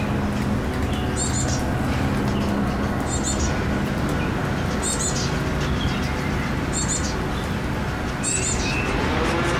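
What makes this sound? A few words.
bird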